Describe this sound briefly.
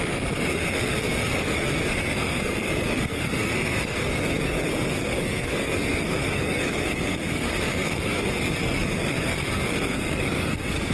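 Helicopter in flight: a steady, unchanging engine and rotor noise picked up by an onboard camera.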